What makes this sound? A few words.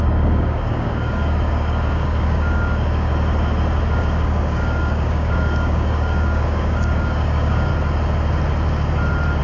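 truck engine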